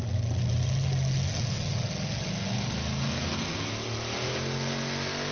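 Modified pulling tractor's engine running loud at high revs while hooked to the sled, its pitch climbing over the last couple of seconds.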